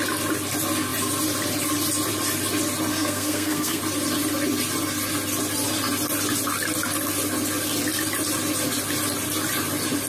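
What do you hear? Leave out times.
Water trickling steadily from a thin plastic tube into a cut plastic bottle in a small homemade fountain, with a steady low hum underneath.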